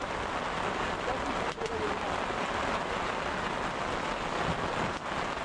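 Steady rain falling on a tarp shelter roof, an even hiss of drops.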